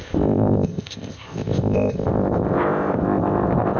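Rustling and footsteps of people walking on a rocky, leaf-covered mountain trail, mixed with rubbing noise from the handheld camera as it moves. The noise runs continuously, dips briefly about a second in, then stays steady.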